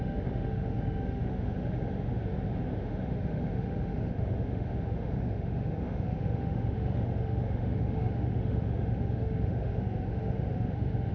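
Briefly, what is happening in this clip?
Helicopter engine and rotor noise, heard from aboard.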